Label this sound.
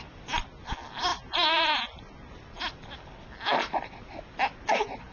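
baby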